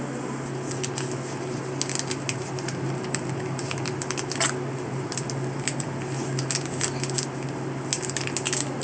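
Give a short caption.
Plastic ketchup sachet crinkling and being squeezed out over a bowl of food, giving scattered small clicks and rustles over a steady low hum.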